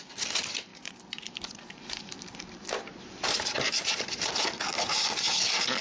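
Moulded plastic packaging tray being handled, crinkling and crackling with a few sharp clicks, busier in the second half.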